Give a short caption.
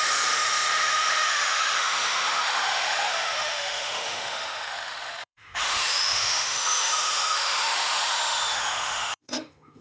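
Angle grinder with a thin cut-off disc cutting a steel sheet.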